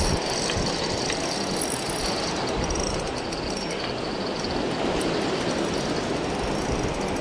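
Wind rumbling on the microphone over breaking beach surf, with a faint high whir and ticking from a spinning reel being cranked to bring in line.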